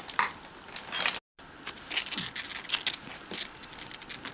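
Rustling, scratching and soft clicks as a ferret clambers over and noses into a nylon fabric bag, with a brief break in the audio about one and a half seconds in.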